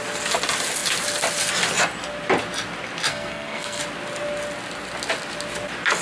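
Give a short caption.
Old wooden kitchen cabinet being pulled apart by hand: scattered knocks and clatters.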